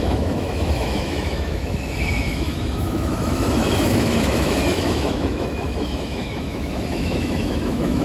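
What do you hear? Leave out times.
Union Pacific freight train's cars rolling past at speed: a continuous low rumble and clatter of wheels on rail, with wheel squeal rising and fading at times.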